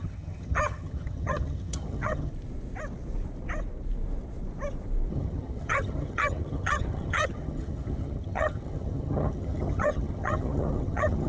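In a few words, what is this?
dog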